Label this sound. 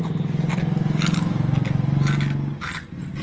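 glass crunching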